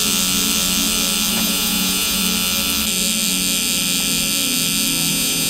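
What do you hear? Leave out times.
Permanent-makeup tattoo pen running with a steady electric buzz as its needle works into the lip.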